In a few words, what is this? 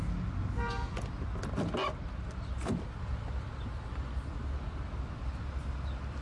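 traffic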